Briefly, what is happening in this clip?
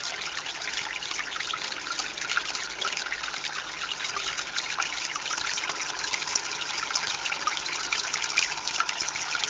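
Concrete-and-natural-stone tabletop water fountain running: water trickling steadily over the stones into its pool, with fine splashes and drips.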